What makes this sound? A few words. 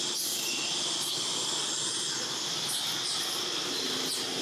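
insects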